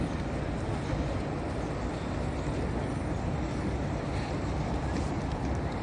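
Steady road traffic: cars moving through a large car park and along the road beside it, an even low rumble.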